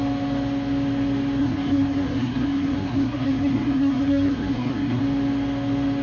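Steady machine hum with one strong held tone and fainter higher overtones, from the Haas CNC lathe standing powered up.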